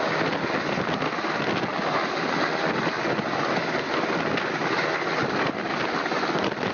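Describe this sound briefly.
US Coast Guard MH-60 Jayhawk helicopter hovering low overhead: a loud, steady rotor and turbine noise, with wind buffeting the microphone.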